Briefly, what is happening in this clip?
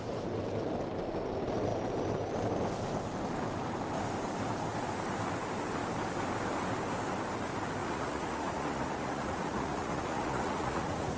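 Airflow rushing over the microphone in flight on a tandem hang glider.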